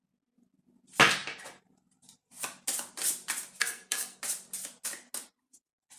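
A deck of tarot cards being shuffled by hand. There is one loud swish about a second in, then a quick even run of papery shuffling strokes, about three a second.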